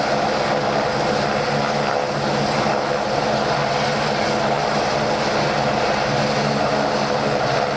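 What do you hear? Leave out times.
Eurocopter EC145 helicopter running on the ground, its twin turbine engines and rotor making a loud, steady whine and rush.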